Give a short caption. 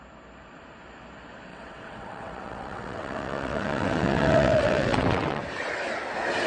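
EuroCity Polonia express passenger train, hauled by an EP09 electric locomotive, approaching and passing close at speed.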